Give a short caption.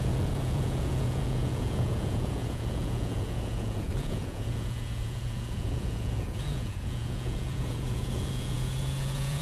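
Turbocharged Suzuki Hayabusa inline-four engine pulling steadily at cruising speed, heard from the rider's seat over wind rush.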